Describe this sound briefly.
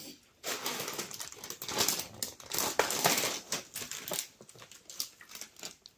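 Chewing and mouth sounds close to the microphone, with the crackle of a plastic charcuterie packet being opened and handled.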